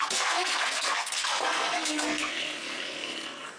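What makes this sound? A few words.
bath water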